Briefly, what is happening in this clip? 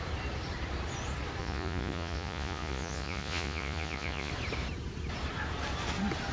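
Rural outdoor ambience: a steady low background noise with a few short bird chirps and a quick trill of repeated notes.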